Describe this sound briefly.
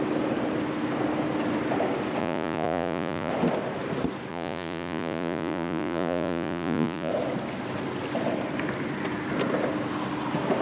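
Wind on the microphone and water moving around a small boat, over a steady hum.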